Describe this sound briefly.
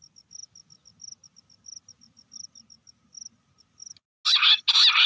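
Bush quail calling: a loud continuous trilling chorus that rises slowly in pitch.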